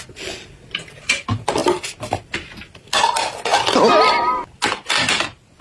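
Clinks and clatter of dishes and chopsticks on a glass tabletop, with a series of sharp clicks. About three seconds in, a loud, wavering pitched squeak that falls and then holds for about a second and a half.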